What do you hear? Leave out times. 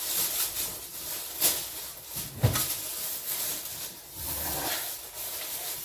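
Plastic shopping bags rustling as groceries are unpacked and set down on a table.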